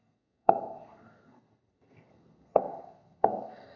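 Three short taps of a pen against the board, about two-thirds of a second in and twice near the end, each dying away with a brief echo.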